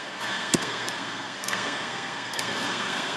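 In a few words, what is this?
mouse click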